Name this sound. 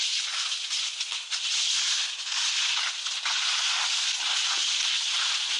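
skis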